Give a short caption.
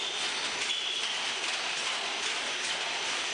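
ISO double-drum wheelchair fatigue tester running, its two drums turning under a manual wheelchair's wheels and casters: a steady, even mechanical noise.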